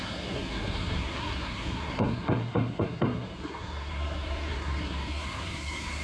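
Five quick, sharp knocks about two seconds in, about four a second, over the steady whir of an electric fan.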